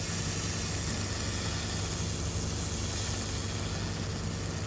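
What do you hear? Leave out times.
Handheld laser cleaner stripping rust from a steel wheel rim: a steady hiss over a constant low machine hum.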